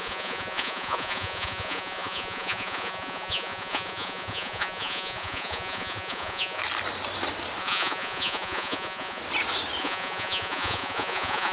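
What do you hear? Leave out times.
Steady high hiss of outdoor forest ambience with a few brief bird chirps, broken by scattered short clicks and smacks of someone eating grilled chicken with the hands and a spoon.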